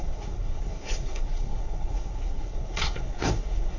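Trading cards being handled and flipped in the hands. Two sharp clicks come about half a second apart, a little over two and a half seconds in, over a low steady hum.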